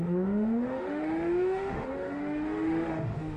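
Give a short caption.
Porsche 991 GT3's naturally aspirated flat-six idling steadily.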